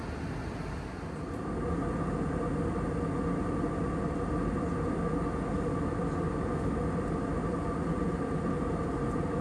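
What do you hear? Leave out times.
Airbus A320neo cabin noise in flight: a steady rush of airflow and engine noise from the CFM LEAP-1A engines.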